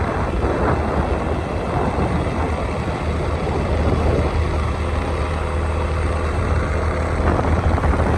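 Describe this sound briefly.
Steady low rumble of a vehicle driving along a concrete road, engine and tyre noise heard from on board.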